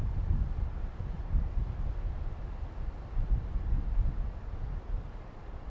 Pikes Peak Greenway Trail, Colorado Springs, CO, USA - Monument Creek on a windy day
Recorded alongside the Eastern side of Monument Creek on a windy day. Used a Zoom H1 recorder. Wind and babbling water can be heard in the soundscape.